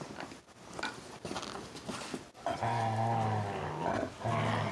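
Siberian husky growling during rough play: scuffling on the dog bed, then a long low growl about halfway through and a shorter one near the end.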